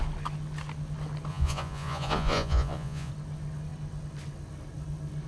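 Steady low hum of a bow-mounted electric trolling motor, with a few knocks and a short clatter about two seconds in as the landing net's handle bumps against the boat while a hooked bass is brought to the net.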